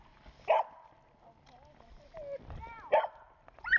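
A dog barking from the shore: two sharp barks, about a second in and again about three seconds in, with a few softer, shorter calls between them.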